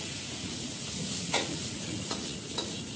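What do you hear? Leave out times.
Egg chilli sizzling in a hot wok as it is tossed and stirred.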